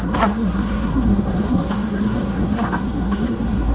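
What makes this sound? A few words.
backhoe loader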